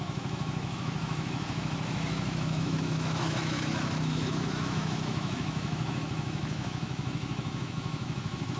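A motor engine running steadily with a low, rapidly pulsing hum, growing a little louder about two and a half to three and a half seconds in.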